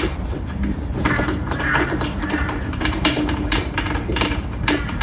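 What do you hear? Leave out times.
Irregular light clicks and knocks of hand tools and fittings being worked under a motorcycle's plastic rear fender, with a few short runs of rapid ticking.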